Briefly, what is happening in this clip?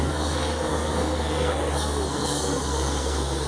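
Fire department utility truck's engine idling steadily, a constant low hum.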